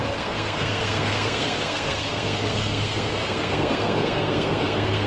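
Steam train running, a loud, steady rushing hiss with no clear beat.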